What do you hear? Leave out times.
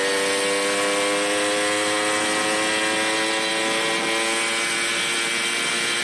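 Tomos Targa moped's 49cc two-stroke single-cylinder engine running on the road.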